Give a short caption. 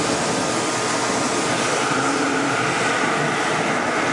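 Dyson Airblade hand dryer running at full blast: a loud, steady rush of air with a high motor whine while hands are in the slot.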